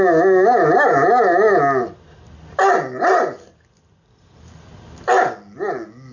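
A mastiff begging for food, vocalising in a long, loud, wavering howl-like whine that breaks off about two seconds in, followed by two pairs of short yips.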